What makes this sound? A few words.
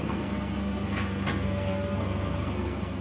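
excavator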